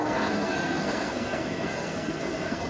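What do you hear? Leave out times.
Amtrak Cascades Talgo train led by a Siemens SC-44 Charger locomotive sounding its horn for a grade crossing.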